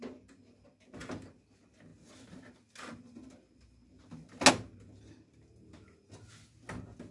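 Several irregular knocks and clunks of a desktop computer's sheet-metal case being handled while a side-panel screw is worked loose by hand, the sharpest knock about four and a half seconds in.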